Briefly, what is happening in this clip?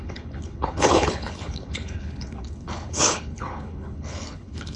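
A person eating wide flat noodles in spicy soup close to the microphone.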